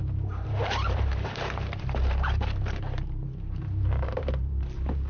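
A bag's zipper pulled open with a short rasp, then small metallic clicks and scrapes as a thin lock-picking tool is handled, over a steady low drone.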